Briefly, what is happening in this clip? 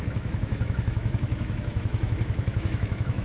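Vintage tractor engine running steadily with an even, rapid beat.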